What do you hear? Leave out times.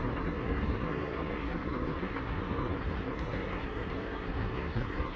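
Riding noise from an Inokim Quick 4 electric scooter at about 20 km/h: steady wind buffeting on the handlebar-mounted camera and tyre rumble on the pavement.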